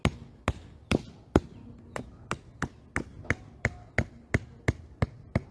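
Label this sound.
hammer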